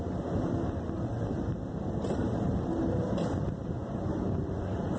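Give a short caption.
Indistinct voices over a steady low rumble of outdoor noise.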